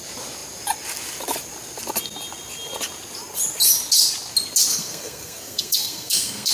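Baby macaque squealing: a series of short, high-pitched squeaks starting about three and a half seconds in.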